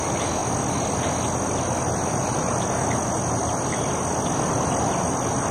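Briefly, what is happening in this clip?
Steady high-pitched chorus of insects buzzing over a broad background hiss of outdoor ambience.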